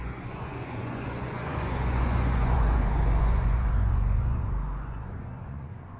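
A car driving past on the street: engine and tyre noise swell to a peak about two and a half to three and a half seconds in, then fade away.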